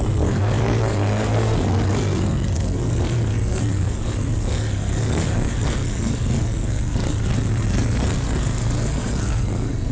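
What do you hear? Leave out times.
Off-road engines running steadily as quad bikes (ATVs) drive through a shallow stream.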